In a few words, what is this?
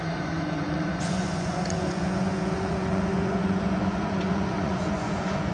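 electric locomotive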